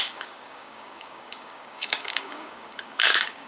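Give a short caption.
Hands squeezing and working a plastic toy shell.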